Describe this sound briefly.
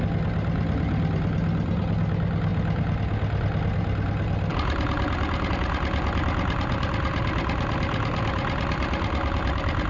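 A wooden fishing boat's engine running steadily.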